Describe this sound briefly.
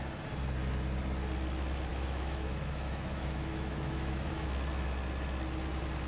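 Ursus tractor's diesel engine running steadily under load, heard from inside the cab while it pulls a cultivator through the soil.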